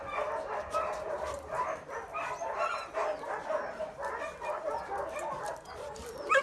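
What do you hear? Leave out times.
Several dogs barking, yipping and whining together without a break, the calls overlapping one another.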